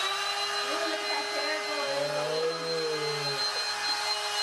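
Handheld electric air pump (inflator) running steadily with a high whine, its motor holding one pitch.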